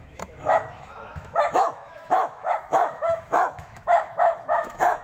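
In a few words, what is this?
dog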